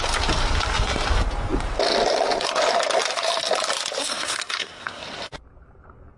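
Car tyre rolling over small plastic toys and crushing them: a run of crackling and crunching packed with sharp cracks, loudest in the middle. About five and a half seconds in it cuts off suddenly to faint, dull gritty sounds.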